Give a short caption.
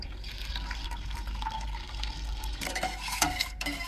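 Wire whisk stirring and scraping against a stainless steel saucepan, beating liquid and instant mashed potato mix as it thickens into mash.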